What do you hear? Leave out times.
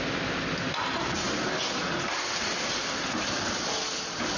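Automatic steel wire mesh welding machine running.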